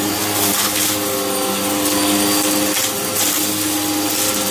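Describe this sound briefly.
Hoover WindTunnel upright vacuum cleaner running with its brush roll spinning on carpet.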